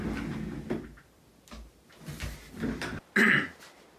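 A person shifting about in a padded gaming chair: rustling and soft knocks, then one louder, sharp knock about three and a half seconds in.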